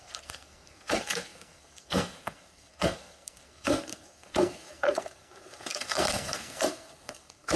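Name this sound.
chopping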